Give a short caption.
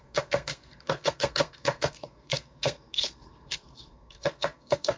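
Kitchen knife slicing a green onion into thin rings on a wooden cutting board.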